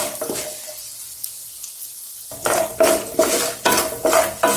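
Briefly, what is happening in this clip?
A spatula stirring and scraping cashews and whole spices frying in oil in a nonstick pan, in quick repeated strokes.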